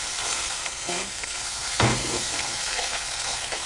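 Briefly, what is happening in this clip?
Onions and parsley frying in butter in a frying pan, sizzling steadily while a spatula stirs them around the pan.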